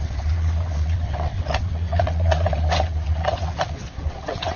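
Irregular metallic clicks and knocks from the crank jacks on a steel lifting frame being set up over a derailed scale locomotive.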